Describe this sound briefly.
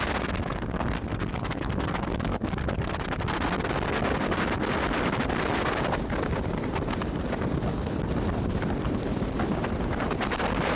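Wind rushing over the microphone on a rigid inflatable speed boat under way, with the engine and water running past the hull underneath.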